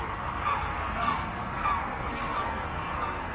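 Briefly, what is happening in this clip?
Birds calling.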